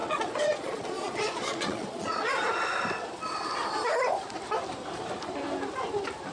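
A large flock of chickens clucking and calling over one another, with a few louder, longer calls standing out near the start, around the middle and just after.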